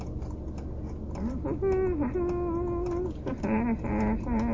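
A woman humming a tune to herself in held, sliding notes, starting about one and a half seconds in, over faint clicks of packaging being handled.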